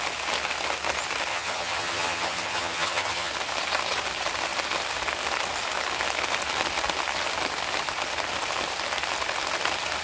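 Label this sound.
rain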